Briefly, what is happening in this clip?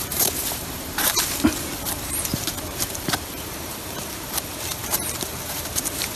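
Small knife scraping and trimming the soil-caked base of a bolete's stem.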